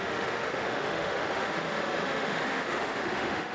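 Wind rushing over a helmet-mounted camera on a motorbike cruising at steady speed, with a faint steady engine tone beneath the wind noise. The wind eases briefly near the end.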